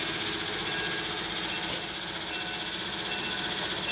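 Diesel engines of a Budd Rail Diesel Car (RDC) running close by, a steady, fast engine clatter with a constant low hum.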